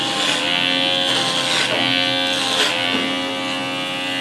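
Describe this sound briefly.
Rechargeable electric hair clipper buzzing steadily as it cuts hair.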